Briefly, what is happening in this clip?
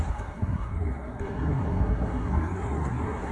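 Steady rumble of road traffic in the background, with no sudden events.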